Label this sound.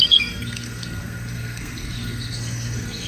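bird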